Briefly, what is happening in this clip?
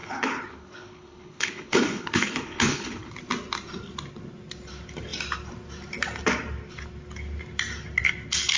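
Irregular clicks and taps of a plastic bulb holder being handled and worked on with a small tester screwdriver at its terminal screws, a few of the knocks sharper than the rest.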